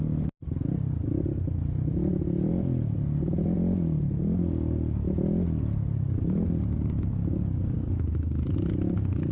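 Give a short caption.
A motor vehicle engine running, its pitch rising and falling as the revs go up and down.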